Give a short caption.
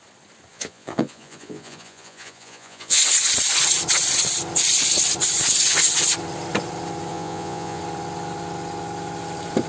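A few clicks and knocks of small motor parts being handled on a workbench.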